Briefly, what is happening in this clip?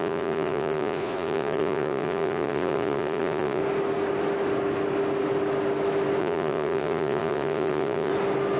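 An ATC CNC router spindle cutting grooves in an MDF sheet, running as a steady whine over the noisy hiss of the cut.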